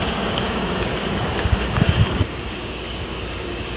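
Honeybees buzzing around an opened log hive, a faint steady hum, with a few soft handling bumps; the hum drops a little about two and a half seconds in.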